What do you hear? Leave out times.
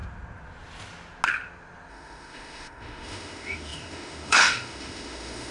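Baseball bat hitting pitched balls in batting practice.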